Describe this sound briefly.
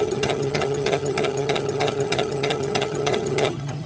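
Brother domestic sewing machine stitching through layers of tulle at a long stitch length.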